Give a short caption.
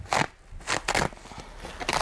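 Woven plastic sacking being pulled and torn off a cardboard-boxed bale: a series of sharp crackles and crunches.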